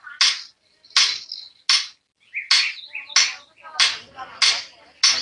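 Hand hammer striking a red-hot steel chopper blade on an anvil in a steady rhythm, about eight sharp blows, one every three-quarters of a second or so, as the blade is forged to shape.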